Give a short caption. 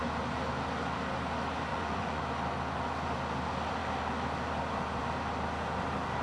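Bulldozer's diesel engine running steadily.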